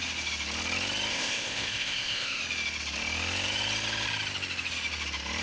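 Petrol brush cutter engine running under load as it cuts wheat, its pitch rising and falling every couple of seconds as the blade sweeps through the stalks.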